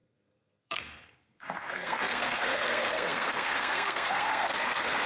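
A single sharp click of snooker balls about half a second in, then a snooker crowd breaking into loud, sustained applause, greeting the century break.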